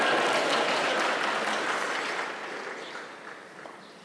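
Audience applauding, the clapping fading gradually until it has nearly died away by the end.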